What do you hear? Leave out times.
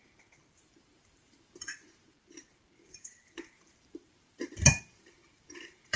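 A metal fork clinking and scraping on a plate while food is eaten, with close chewing and mouth sounds between the strokes.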